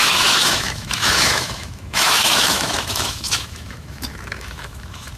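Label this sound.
dry leaves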